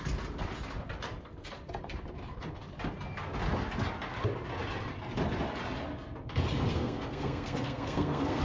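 Scrap sheet-metal appliance parts handled and stacked into a pickup bed: repeated clanks, knocks and scraping of metal against metal.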